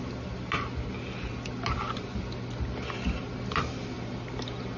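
Metal spoon stirring thick mole sauce with shrimp in a ceramic bowl: soft wet squishing of the sauce, with two light clinks of the spoon against the bowl, about half a second in and about three and a half seconds in, over a faint steady hum.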